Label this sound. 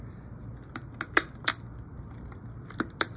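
plastic bottle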